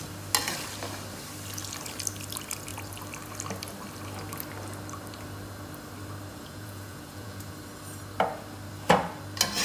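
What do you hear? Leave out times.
Thin gram-flour sev deep-frying in a kadai with a faint sizzle of oil, while a metal slotted ladle stirs and scrapes against the pan.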